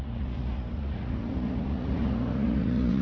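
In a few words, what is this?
motorcycle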